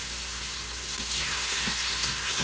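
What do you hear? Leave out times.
Raw chicken thighs sizzling in hot olive oil in an Instant Pot's stainless steel inner pot on its sauté setting: a steady sizzle. A few sharp clicks of the tongs against the pot come through as the pieces are laid in.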